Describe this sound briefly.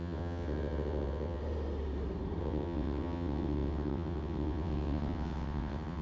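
Yamaha R6 sportbike's inline-four engine running steadily at low speed.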